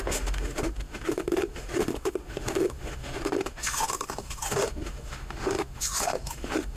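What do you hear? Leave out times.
Hard ice being bitten and chewed up close to the microphone: a dense, continuous run of sharp crunches, with some scraping of ice cubes in the bowl as more is picked out.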